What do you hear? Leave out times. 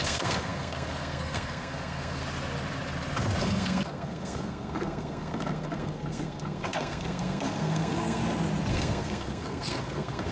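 Natural-gas automated side-loader garbage truck running while its hydraulic arm grabs, lifts and dumps wheeled trash carts: a whine that rises and falls several times as the arm works, over the engine, with repeated sharp bangs of the plastic carts against the hopper and the ground.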